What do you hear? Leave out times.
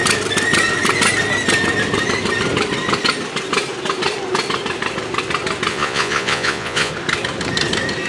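Machinery running.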